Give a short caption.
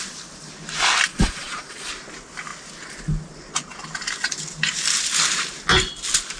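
Soil or compost being scraped and shifted by hand tools, rustling and crunching in short irregular bursts. Two sharp knocks cut through.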